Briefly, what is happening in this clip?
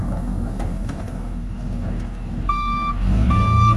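Pickup truck's 6.0-litre gas V8 running as the truck is driven.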